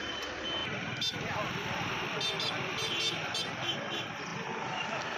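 Crowd chatter: many men talking at once. In the middle, a quick run of short, high-pitched beeps sounds over it.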